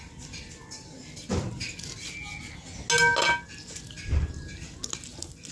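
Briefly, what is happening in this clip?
Large steel kitchen knife and raw chicken knocking against a metal serving tray while the bird is cut up: scattered taps and clicks.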